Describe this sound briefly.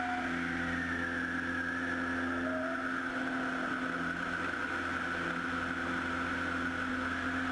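Bellanca Super Decathlon's Lycoming four-cylinder engine and propeller droning steadily in cruise, heard from outside on the wing strut with rushing airflow mixed in.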